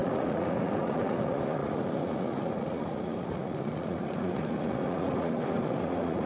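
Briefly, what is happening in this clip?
Cabin noise inside an Embraer ERJ-135 regional jet rolling on the ground after landing: a steady rumble and rush from its Rolls-Royce AE3007 turbofans at low thrust, with faint high engine whine that grows clearer in the later part.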